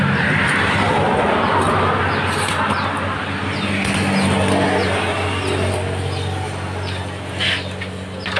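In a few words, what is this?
motorcycle engine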